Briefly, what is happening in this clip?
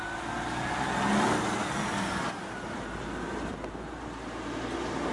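Diesel semi trucks pulling double belly-dump gravel trailers drive past one after another, their engines running under load over steady road and tyre noise.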